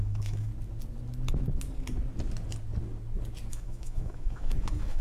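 Cardstock die-cut pieces being handled and set down on a craft table: scattered light clicks and taps, two sharper ones about one and a half seconds in.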